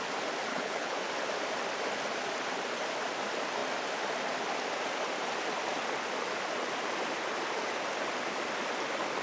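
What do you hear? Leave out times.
Mountain stream rushing and splashing over rock slabs in small cascades, a loud, steady rush of water.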